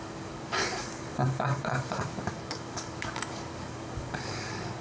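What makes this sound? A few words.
computer keyboard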